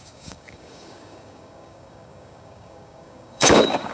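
AirForce Texan .45-calibre big-bore pre-charged air rifle firing a single round ball: one loud, sharp shot about three and a half seconds in, with a brief thin ring after it.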